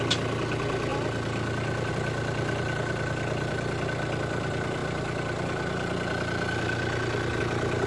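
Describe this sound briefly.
John Deere 2305 compact tractor's diesel engine running steadily at an even, unchanging speed.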